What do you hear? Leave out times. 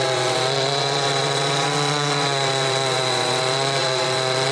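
Two-stroke 62 cc clone chainsaws (Coocheer 6200 and Wemars 6200) running at full throttle through a log, their engine pitch wavering under load.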